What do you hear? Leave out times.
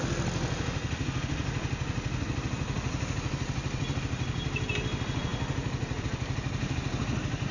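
Triumph Scrambler 400's single-cylinder engine idling steadily at a standstill, under the hum of surrounding city traffic.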